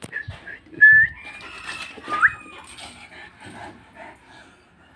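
A dog whining in several short high-pitched whimpers, some sliding upward in pitch, with a sharp click shortly after the start.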